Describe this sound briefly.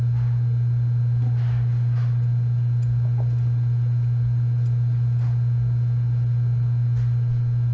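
A steady low hum, with a few faint soft rustles of fingers twisting dubbing onto fly-tying thread.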